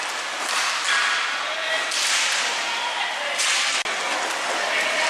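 Inline hockey play on a rink floor: repeated rushing, scraping noise of skates and sticks as players skate, with voices calling faintly underneath.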